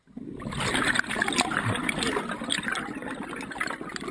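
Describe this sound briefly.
Scuba diver breathing underwater through a regulator. There are long bursts of exhaled bubbles, three of them, separated by quieter pauses between breaths.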